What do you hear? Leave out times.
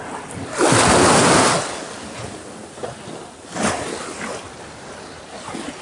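Small surf washing on the shore with some wind on the microphone.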